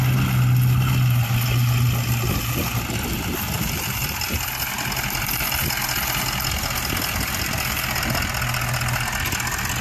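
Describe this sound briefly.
2003 Ford F-250 pickup's engine running.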